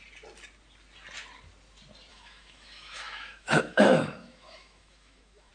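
A person gives a short double cough about three and a half seconds in, the loudest sound here, after faint rustling of Bible pages being turned.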